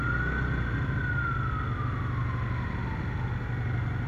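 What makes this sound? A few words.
siren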